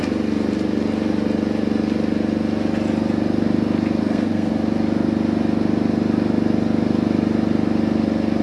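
A vehicle engine running steadily and close by. Its pitch drops just as the sound begins, then holds level with a faint, even pulsing.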